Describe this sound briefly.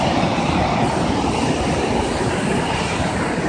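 Steady rushing of a waterfall, water cascading over rocks into the stream below.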